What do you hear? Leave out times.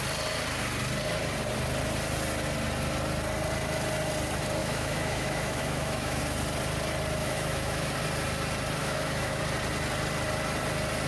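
18 hp Honda engine running steadily and driving an 8 GPM, 2800 psi pump.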